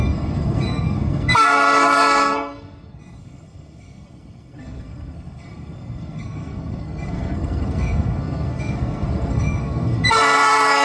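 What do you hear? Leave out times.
ALCO RS-1 diesel switcher, its ALCO 539 engine running as it moves slowly past with hopper cars, wheels rumbling on the rails.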